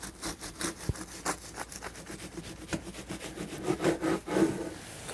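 A knife sawing through a large grilled panino on a cutting board, in many short back-and-forth strokes through the crust.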